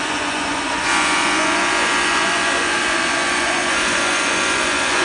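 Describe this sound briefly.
Glass washing machine running: motors humming and rotating brushes scrubbing upright sheets of glass as they ride the conveyor rollers.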